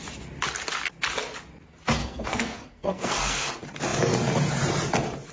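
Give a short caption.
Hands handling packaging at close range: a cardboard shipping box being opened and unpacked, plastic and paper wrappers crinkling and rustling, and small packets clicking against a metal wire basket as they are stacked in. The sound is a dense run of short crackles and taps.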